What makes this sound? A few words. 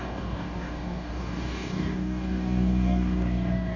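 motorbike convoy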